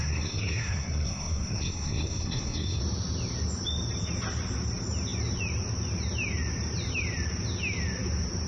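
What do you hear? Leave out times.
Nature ambience: a steady high insect chorus runs unbroken.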